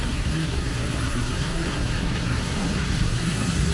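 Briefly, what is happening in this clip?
Road traffic on a wet road: cars and motorcycles running with a steady engine rumble and tyre hiss.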